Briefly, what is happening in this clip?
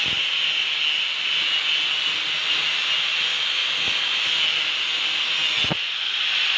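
Handheld angle grinder running steadily as its disc grinds the steel of a rusted machete blade, a continuous high-pitched grinding hiss. Short clicks and knocks come now and then as the disc shifts along the blade.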